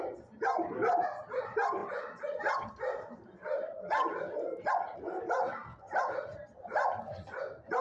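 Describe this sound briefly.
Shelter dogs barking over and over in their kennels.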